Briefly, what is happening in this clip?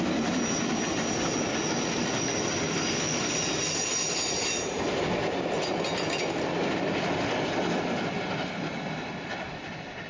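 Steam train of an E 3/3 tank locomotive and vintage carriages running past: a rumble of wheels with a high wheel squeal and clicks over the rail joints, fading as it goes away.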